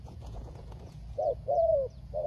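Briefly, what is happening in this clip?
Spotted dove cooing over and over.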